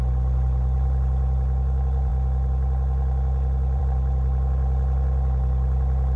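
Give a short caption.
Audi S4 cold-started through an Armytrix cat-back valved exhaust.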